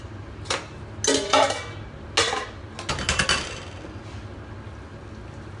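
Stainless steel mixing bowls and a wire whisk clanking together: a handful of sharp, ringing metal knocks in the first three and a half seconds.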